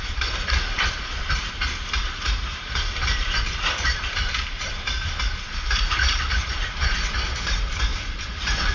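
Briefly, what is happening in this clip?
Freight train of covered boxcars rolling past, its wheels knocking and clattering over the rail joints over a steady low rumble.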